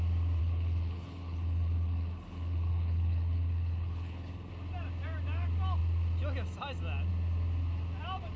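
Low, loud drone of a sportfishing boat under way at trolling speed, its engines and wake mixed with wind on the microphone, swelling and easing every couple of seconds. About halfway through, several short high-pitched warbling calls sound over it.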